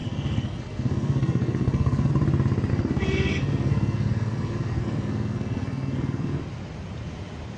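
A motor vehicle's engine running close by, louder from about a second in and dropping away sharply near the end, over the steady hiss of fountain jets. A brief high-pitched tone sounds about three seconds in.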